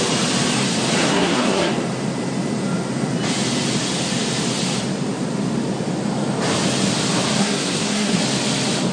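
Compressed-air hiss from a CNC milling centre's automatic tool-setter measuring cycle, switching on and off in three or four bursts of one to two and a half seconds each, over a steady machine hum.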